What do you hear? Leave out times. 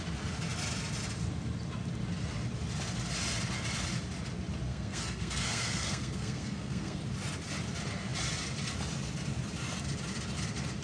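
A freight train rumbling slowly past: the Chichibu Railway Deki 100 electric locomotive No. 102 hauling loaded limestone hopper wagons, wheels rolling on the rails.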